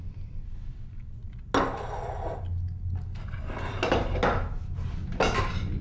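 Cutlery and dishes clinking at a dinner table: one sharp, ringing clink a little under two seconds in, then several lighter clinks near the end, over a low steady hum.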